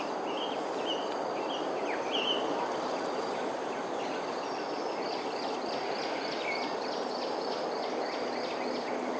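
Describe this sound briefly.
Morning outdoor chorus: scattered short bird chirps and a couple of quick trills over a steady high insect drone and a constant low background hum.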